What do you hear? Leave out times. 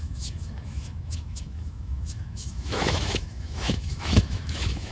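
Fingers brushing and rubbing sand off a stone arrowhead held in the palm: soft, scattered gritty scratches and rustles.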